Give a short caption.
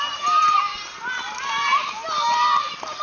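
High-pitched children's voices shouting and cheering over one another as they urge on runners in a footrace.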